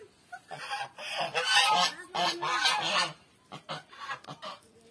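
Domestic geese honking: a run of loud, harsh calls in a cluster from about one to three seconds in, with fainter calls before and after.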